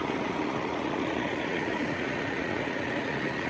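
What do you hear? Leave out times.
Heavy diesel truck engines running at low speed: a loaded log truck creeping forward across the truck scale, over a semi truck's idle.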